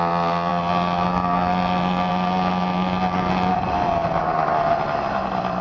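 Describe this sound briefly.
Motorized bicycle's 80cc two-stroke engine kit running under way through a bare-pipe exhaust.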